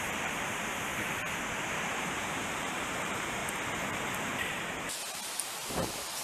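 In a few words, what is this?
rushing noise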